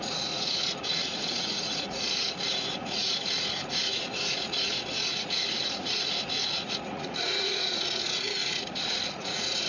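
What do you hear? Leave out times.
Wood lathe running steadily while a thin parting tool cuts into the spinning wooden blank, giving several spells of loud, hissing scraping.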